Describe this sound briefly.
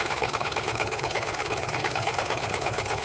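Electric household sewing machine running steadily at speed, stitching two plush blankets together.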